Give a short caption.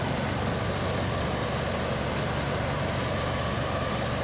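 Steady rush of water churning along a wooden boat's hull while she is under tow, with a steady engine drone underneath.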